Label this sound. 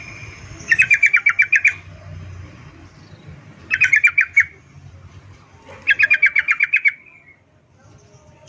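bulbul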